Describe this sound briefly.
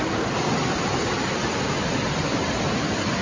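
Steady rushing of a shallow rocky stream, water running and splashing over and between boulders as an even hiss.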